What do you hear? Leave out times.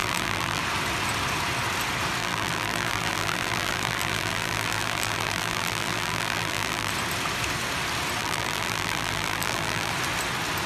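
Heavy rain pouring steadily onto roofs and a gravel roof, a loud even hiss with no break.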